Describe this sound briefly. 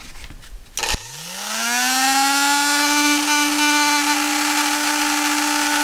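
A few loud knocks.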